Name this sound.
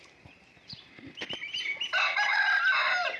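rooster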